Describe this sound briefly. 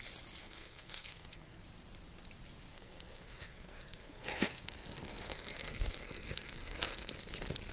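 Dry tinder and small twigs being crumpled, torn and snapped by hand while laying a campfire, with scattered sharp clicks.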